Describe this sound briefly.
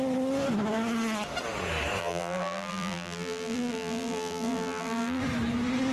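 2017 World Rally Cars' turbocharged 1.6-litre four-cylinder engines running hard on a gravel stage. The pitch holds steady and drops briefly a few times as the drivers change gear or lift.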